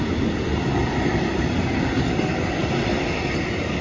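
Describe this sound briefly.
Intermodal freight train of container flat wagons rolling past.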